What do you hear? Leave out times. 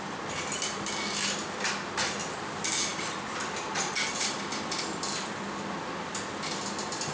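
Irregular light metallic clicks and jingles from a pair of forearm crutches and wrist bangles during walking on the crutches.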